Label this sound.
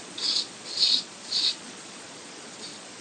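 safety razor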